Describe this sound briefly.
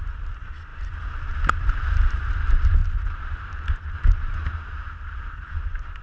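Wind rumbling on an action camera's microphone during a fast mountain-bike descent on a Canyon Strive, with tyres hissing over dusty dirt and gravel and frequent sharp clicks and knocks from the bike over bumps.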